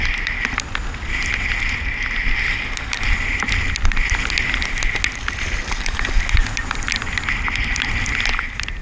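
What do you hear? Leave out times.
Water sloshing and splashing around a sea kayak paddled through choppy, breaking surf, with many sharp ticks of spray and drips against the camera.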